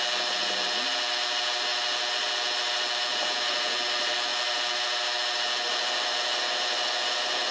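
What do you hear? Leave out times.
Milling machine running steadily as a small end mill cuts a hinge pocket in a miniature shaper body under cutting fluid. The spindle drive gives a steady hum of several tones over a scraping hiss.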